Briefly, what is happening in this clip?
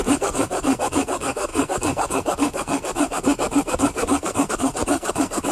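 Small folding pruning saw with a 13 cm blade (Silky Pocket Boy) cutting through a branch in quick back-and-forth strokes.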